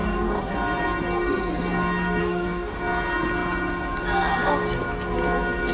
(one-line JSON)
{"title": "Partizanska cesta, Maribor, Slowenia - yard ambience, kids, 6pm bells", "date": "2017-03-30 18:00:00", "description": "kids and parents waiting in front of a house, other kids come & go. 6pm church bells\n(Sony PCM D50, Primo EM172)", "latitude": "46.56", "longitude": "15.65", "altitude": "276", "timezone": "Europe/Ljubljana"}